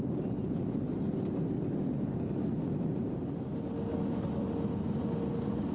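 Airliner cabin noise on approach: the steady, loud low rush of jet engines and airflow heard from a window seat over the wing. A faint steady hum joins in about three and a half seconds in.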